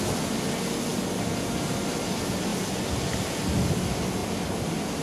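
Steady wind noise on the microphone, an even rushing hiss with no clear tone in it.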